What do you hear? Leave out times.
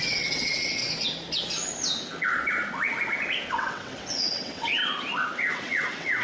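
White-rumped shama singing a varied run of short whistled, slurred and chattering phrases over the steady rush of a stream.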